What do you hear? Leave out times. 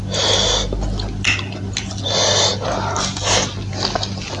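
Close-miked eating: crunchy bites and chewing, with wet mouth and lip sounds, as a man eats chicken biryani by hand.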